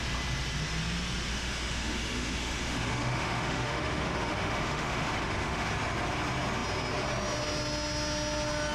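ShopSabre PRO408 CNC router running a job over a steady low drone. The machine noise grows louder about three seconds in, and near the end a steady whine of several tones sets in as the spindle's bit starts cutting letters into the board.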